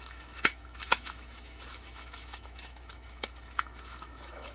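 A small cardboard box being handled and pried open by hand: four sharp clicks and taps of the cardboard, the two loudest in the first second and a half. A faint steady hum lies under them.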